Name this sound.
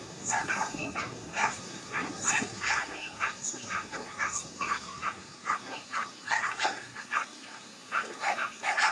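dog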